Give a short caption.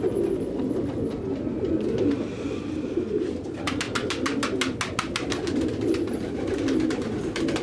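A flock of domestic fancy pigeons cooing together in a dense, overlapping chorus, with a few higher gliding calls.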